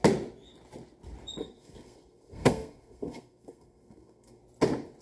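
Cardboard shipping box being pulled and torn open by hand: three loud sharp cracks about two and a half seconds apart, with softer rustling and handling noises between.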